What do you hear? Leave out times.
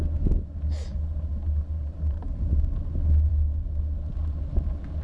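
Wind buffeting the microphone of a bicycle-mounted camera while riding, a steady low rumble with tyre noise from the road surface.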